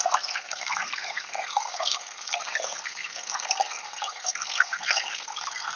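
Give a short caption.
Steady, crackly splashing of running water.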